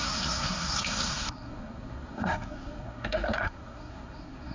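Kitchen tap running water over hands and food at a stainless steel sink, shut off about one and a half seconds in. Two brief pitched sounds follow in the middle, the second the louder.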